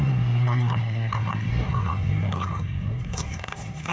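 A motorcycle engine running at a steady low pitch, fading gradually over the few seconds, with a few light clicks and knocks of things being handled.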